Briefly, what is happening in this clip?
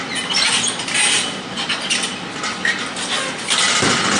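Gymnastics bar squeaking and creaking over and over as a gymnast swings on it.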